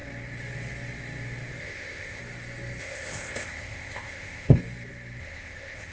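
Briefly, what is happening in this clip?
Soft eating sounds of a person chewing bread and sipping coffee from a small cup, over a steady low hum and a higher steady whine, with a few light clicks and knocks scattered through.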